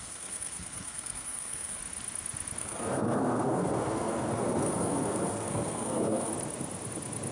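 Thunder from an approaching thunderstorm: after a quiet start, a rumble swells about three seconds in and rolls on, with a second swell a few seconds later before fading.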